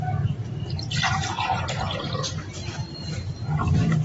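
Fresh water poured from a plastic pitcher into a drinking glass: a faint trickling and splashing.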